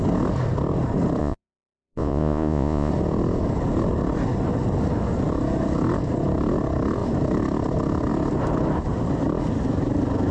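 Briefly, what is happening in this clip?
Dirt bike engine running hard under load from the rider's own bike, the revs rising and falling as it is ridden along a trail.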